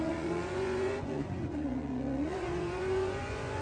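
Car engine heard from inside the cabin, revving as the car accelerates down a track: the pitch climbs, falls about 1.5 seconds in, then climbs again about a second later.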